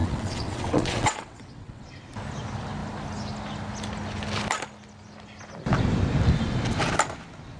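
A softball bat hitting a ball off a batting tee, three sharp hits about three seconds apart.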